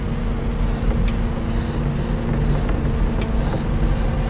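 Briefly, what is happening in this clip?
Ambient drone soundtrack: a low rumble that swells louder, over a steady hum.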